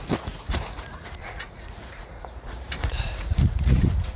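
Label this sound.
trampoline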